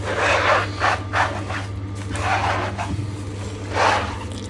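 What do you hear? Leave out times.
Rubber grooming mitt scrubbing a Golden Retriever's wet, shampooed coat.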